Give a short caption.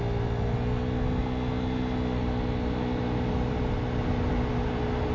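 Motor scooter running at a steady cruise, its engine note even for most of the ride.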